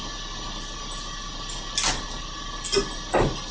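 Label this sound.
room tone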